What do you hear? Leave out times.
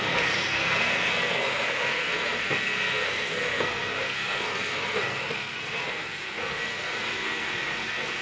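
Cordless stick vacuum cleaner running steadily, its motor whine holding one pitch.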